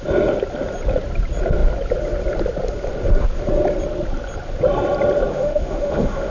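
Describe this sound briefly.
Muffled underwater sound of shallow seawater moving over a rocky bottom, heard with the microphone submerged: a low churning rumble under a steady hum, with a few sharp knocks.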